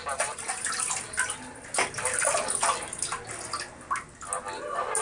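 Hot water running and splashing as someone washes, with a sharp knock about two seconds in.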